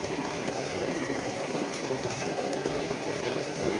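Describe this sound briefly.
Light rain falling steadily on the streets, an even wash of noise with no distinct drops or breaks.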